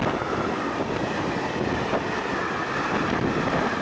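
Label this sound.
freight train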